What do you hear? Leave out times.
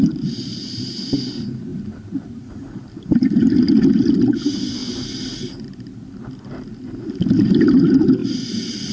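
Scuba diver breathing through a regulator underwater: a short hiss on each inhale.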